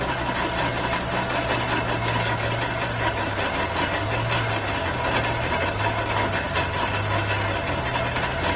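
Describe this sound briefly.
Vintage stationary engine running steadily and belt-driving a small wooden threshing machine, with the drum working as sheaves are fed into it by hand.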